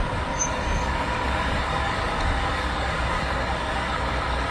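Steady engine and road noise inside the cab of an old one-ton van creeping slowly forward into shallow floodwater.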